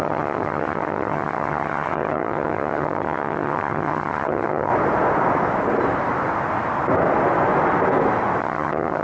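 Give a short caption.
Fireworks and firecrackers going off: about a dozen sharp bangs and pops at irregular intervals over a steady background noise.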